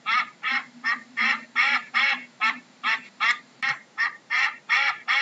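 Duck quacking in a steady, rapid run of short, harsh calls, about three a second.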